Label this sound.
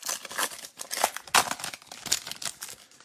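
foil wrapper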